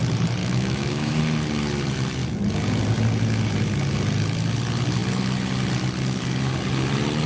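Engines of several compact demolition derby cars running together, the pitch rising and falling as drivers rev between hits.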